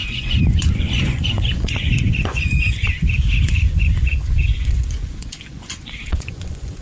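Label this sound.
bird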